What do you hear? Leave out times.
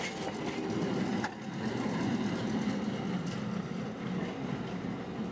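Electric heritage streetcar running along its track, heard from on board: wheels clicking over rail joints over a steady rumble, with a faint hum underneath.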